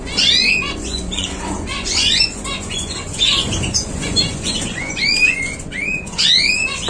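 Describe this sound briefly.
A room of caged European goldfinches and canaries twittering: many quick, high chirps from several birds overlap almost without pause.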